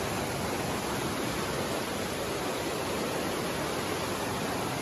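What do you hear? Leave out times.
A large waterfall and the whitewater below it rushing steadily over rock.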